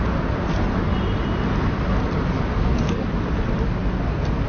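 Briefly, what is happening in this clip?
Street traffic: steady road noise.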